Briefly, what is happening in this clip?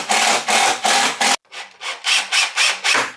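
Makita 18 V cordless drill driving screws into a wooden cladding panel.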